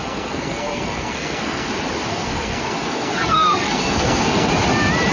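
Sea surf breaking and washing through the shallows, a steady rush of water that swells louder from about three and a half seconds in as a wave comes through.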